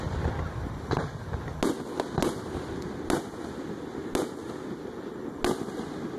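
Aerial fireworks shells bursting: a string of sharp bangs at uneven intervals, then a rush of hissing near the end.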